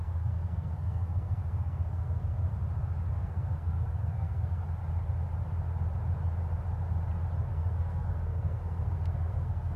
Veerweg, Bronkhorst, Netherlands - Kunstgemaal Boot.
Ramblers, boat, distant traffic
Zoom H1.